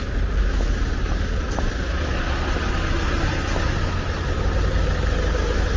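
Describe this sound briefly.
Steady low rumble of car traffic in a car park.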